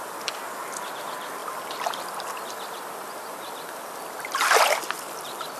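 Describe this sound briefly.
Steady wash of sea surf with bird calls over it.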